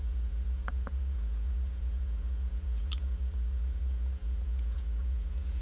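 Steady low electrical hum with a few faint clicks, four in all, scattered through it.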